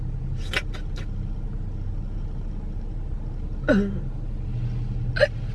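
Steady low hum of a car's engine idling, heard from inside the cabin, with a few faint clicks about a second in and a brief falling vocal sound, like a hiccup, about four seconds in.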